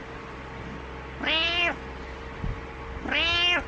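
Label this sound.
cat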